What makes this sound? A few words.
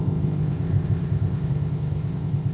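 vehicle engine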